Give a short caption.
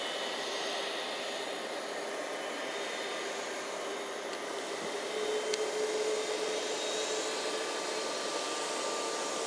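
An Airbus A330-200's Rolls-Royce Trent 700 turbofans at taxi power as the airliner rolls past: a steady rushing hiss with thin whining tones.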